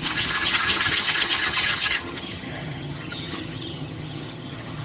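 Metal sewing machine tension disc rubbed rapidly back and forth on 360-grit sandpaper, a scratchy sanding sound of quick strokes that stops about two seconds in. The disc face is being sanded to remove rust.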